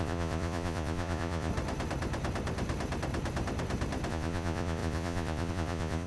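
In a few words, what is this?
machine gun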